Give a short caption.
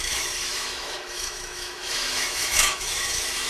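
A gouge cutting a cove into a wooden spindle spinning on a wood lathe: a rough scraping hiss that swells and fades as the tool is pushed into the wood, over the lathe's steady motor hum.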